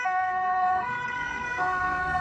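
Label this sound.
ambulance siren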